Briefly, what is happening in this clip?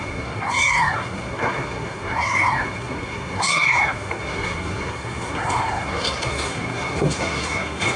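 Young kittens mewing: about nine short, high-pitched mews, each rising and falling in pitch, at irregular intervals.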